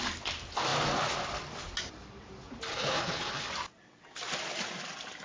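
Water poured from a bucket into a metal drum: a sudden loud gush about half a second in, then a second, quieter pour.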